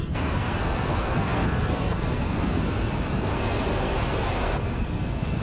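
Steady road and wind noise of a car driving at speed, made of several short clips joined together, so the noise changes abruptly a few times.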